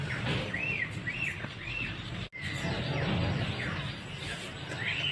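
A bird chirping in the background: a quick run of three arched chirps, then single chirps a little later and near the end, over a steady low background noise. The sound drops out for a split second just after two seconds in.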